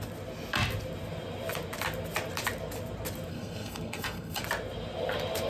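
Tarot cards being shuffled and handled: scattered light clicks, irregularly spaced, with one sharper knock about a second in.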